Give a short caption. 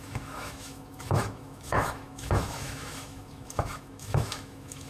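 Kitchen utensils knocking and clinking against a mixing bowl while a muesli bar mass is prepared.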